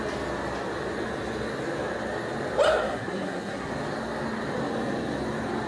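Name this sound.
dog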